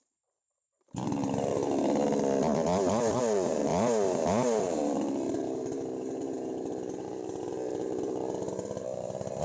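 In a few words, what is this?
chainsaw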